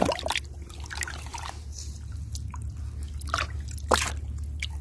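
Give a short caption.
Water splashing and dripping in a plastic tub as a hand moves live catfish about.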